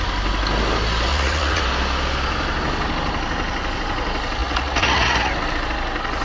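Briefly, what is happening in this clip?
Motorcycle engine running at low speed as the bike creeps along a gravel path, with several brief, louder rushes of noise over the steady engine sound.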